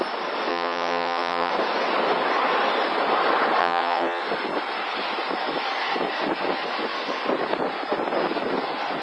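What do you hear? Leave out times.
Jet airliner's engines at takeoff power as it climbs away after lift-off: a steady rushing noise that swells and eases slowly.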